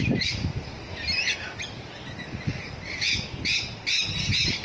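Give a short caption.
Small birds chirping and calling in repeated short bouts, with a low uneven rumble underneath in two longer stretches.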